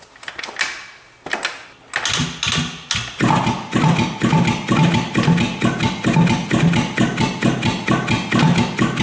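The Suzuki GT185's electric starter turns the two-stroke twin over slowly and weakly, in an even beat of about three a second, and the engine does not fire. A click and a couple of short stabs at the starter come first, then steady cranking from about two seconds in. The starter is labouring on a weak battery against cylinders loaded with oil.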